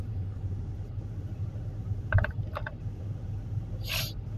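Steady low rumble of engine and road noise inside a moving car's cabin, with a brief hiss near the end.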